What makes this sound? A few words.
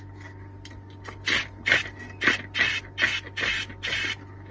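pipe cleaner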